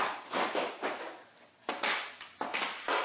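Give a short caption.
Hockey stick blade clacking on a shooting pad and on pucks in runs of rapid taps as pucks are stickhandled. A few loud cracks of pucks being shot break up the taps.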